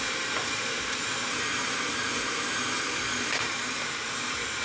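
Electric meat grinder running steadily as it minces beef, bread and onion, with two short knocks, the louder one about three and a half seconds in.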